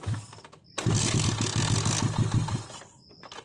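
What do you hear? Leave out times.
A 70cc single-cylinder four-stroke motorcycle engine, bored out with a 54 mm piston, being started.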